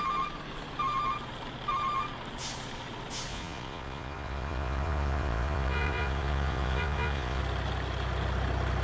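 Heavy truck sounds: a reversing alarm beeps three times, the air brakes hiss twice, then the diesel engine rumbles steadily with two short horn honks.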